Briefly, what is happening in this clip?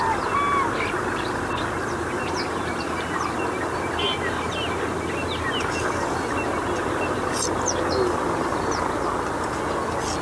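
Outdoor chorus of birds calling, many short chirps overlapping throughout.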